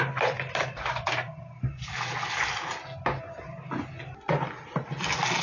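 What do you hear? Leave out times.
Water poured from a plastic blender jar into a bowl of foamy soap mixture, splashing into the liquid.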